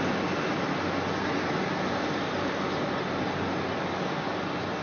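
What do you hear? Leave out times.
Class 156 Super Sprinter diesel multiple unit pulling away, its Cummins diesel engines running with a steady low note that gradually fades as the train draws off.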